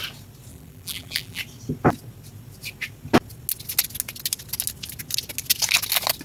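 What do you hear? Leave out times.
Paper wrappers being torn and peeled off small rubber erasers by hand: crackling tearing and crinkling in two spells.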